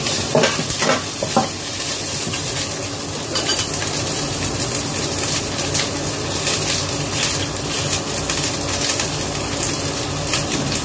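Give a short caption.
Bamboo shoots sizzling as they are sautéed in a stainless steel wok, with a spatula scraping and clicking against the pan as they are stirred.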